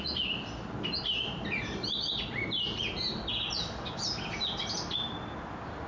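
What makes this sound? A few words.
songbird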